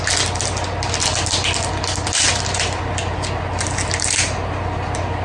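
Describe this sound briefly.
Cookie package being opened.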